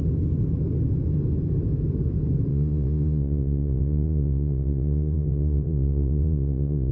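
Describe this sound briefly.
Steady low rumble of engine and airflow noise inside the cabin of a Boeing 737-800 in flight, with its CFM56-7B turbofans running.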